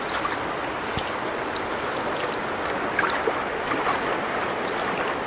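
Steady rush of a clear river flowing over a shallow gravel bed, with scattered small splashing ticks.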